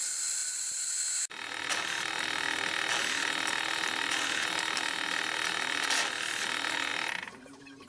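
Bench drill press running, its bit cutting through the cleaver's steel, a loud steady whir. It cuts off for an instant about a second in, runs on, and drops away near the end.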